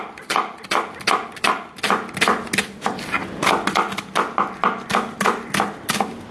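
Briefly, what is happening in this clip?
Kitchen knife slicing a red onion on a plastic cutting board.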